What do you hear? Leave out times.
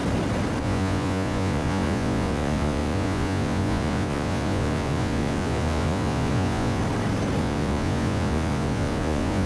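Heavy wind noise on the microphone of a 2014 Harley-Davidson Fat Boy Lo cruising at steady highway speed, with the motorcycle's V-twin engine droning evenly underneath.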